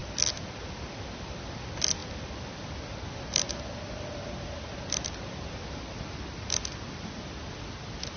Sound effects > Animals
Sound of woodworm eating wood inside a table. Recorded with a Fairphone 3 resting on the table and amplified 30 dB with Audacity. -- Sonido de carcoma o termintas comiendo madera dentro de una mesa. Grabado con un Fairphone 3 apoyado en la mesa y amplificado 30 dB con Audacity.
larva, wood-eating, madera, wood, bug, carcoma, bicho, noise, woodworm